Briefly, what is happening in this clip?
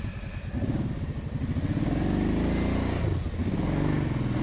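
Quad (ATV) engine running under way on a dirt trail, heard from the rider's seat.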